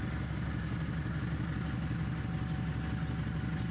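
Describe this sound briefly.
Diesel engine of a CC 201 diesel-electric locomotive running under load as it hauls a passenger train out of the station.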